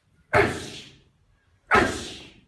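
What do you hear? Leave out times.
Punches landing on a focus mitt.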